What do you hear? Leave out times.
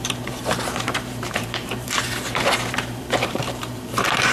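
Paper pages of a booklet being turned and handled, rustling and crinkling.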